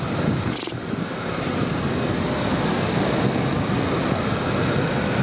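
Street traffic noise: a steady, loud rush of passing vehicles that builds about a second in and then holds, with one short sharp sound just before it swells.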